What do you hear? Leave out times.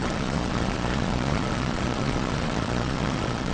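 Steady drone of a bus engine and road noise, heard from on board while riding slowly in city traffic.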